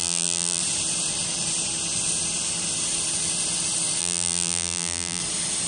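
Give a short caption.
Oxy-fuel cutting torch on a motorised track carriage hissing steadily as its flame and cutting-oxygen jet bevel-cut steel plate, with a faint low hum beneath.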